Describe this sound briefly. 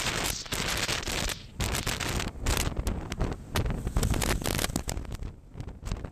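Wind buffeting the microphone and the rumble and clatter of a steel roller coaster train speeding down a drop, after a quieter moment at the crest.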